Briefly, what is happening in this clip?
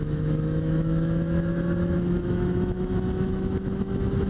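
Motorcycle engine under way at road speed, its note rising and falling slowly with the throttle, over a steady rush of wind noise.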